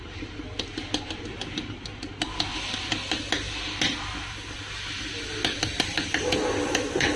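Irregular sharp clicks and taps, sometimes several a second, with the two loudest about four and seven seconds in.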